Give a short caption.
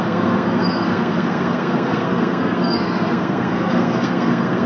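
Airport people-mover train heard from inside the car, running into the station and slowing.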